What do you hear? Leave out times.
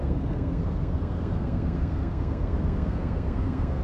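Steady low rumble of a ferry's engines under rushing wind and water noise.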